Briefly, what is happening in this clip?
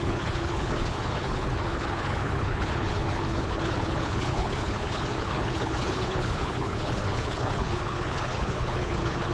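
Tractor engine running steadily.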